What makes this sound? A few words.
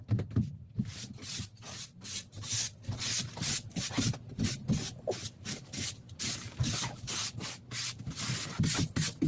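brushing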